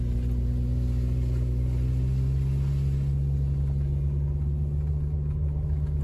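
Car engine running under load inside the cabin, a steady drone whose pitch rises slowly as the car pulls up a slope, over low road rumble.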